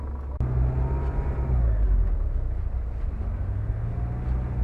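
Four-wheel-drive SUV engines running under load and revving while driving through snow and mud, with a brief break in the sound about half a second in.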